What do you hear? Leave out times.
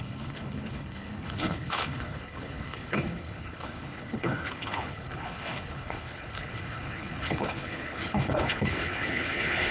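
Night insects chirping steadily in the background. Scattered sharp clicks and knocks come through it.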